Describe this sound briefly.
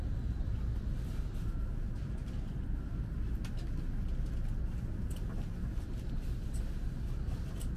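Steady low running rumble heard inside the cabin of an N700S Shinkansen as it rolls along the station platform.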